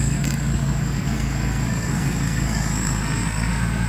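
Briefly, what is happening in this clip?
Rice combine harvester running steadily in the distance while it works the paddy, a constant low engine rumble. Over it runs a thin high whine that drifts slightly in pitch.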